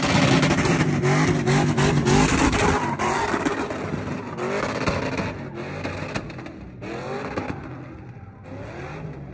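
Cadillac CTS-V's V8 revving hard during a burnout drift, its pitch rising and falling as the throttle is worked. Loud at first, it grows fainter from about two and a half seconds in as the car slides away across the lot.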